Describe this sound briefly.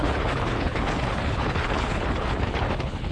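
Wind buffeting the microphone of a helmet-mounted camera on a moving motorcycle: a loud, steady rumble.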